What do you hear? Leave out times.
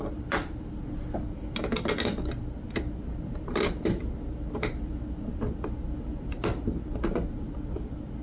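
Plastic Lego bricks being handled and pressed onto one another: scattered light clicks and rustles.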